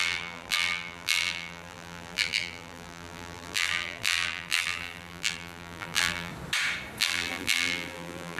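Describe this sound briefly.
Hammer striking a manhole riser ring to seat it in the manhole frame.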